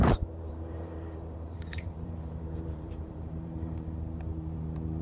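Handling noise right at the start: a loud, half-second scraping rustle as the welding lens is moved off the phone. Then a faint steady low hum, with a couple of small clicks about one and a half seconds in.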